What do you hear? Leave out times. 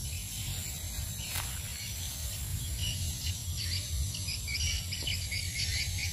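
Rural outdoor ambience: an insect chirping in a fast, even trill over a low steady rumble.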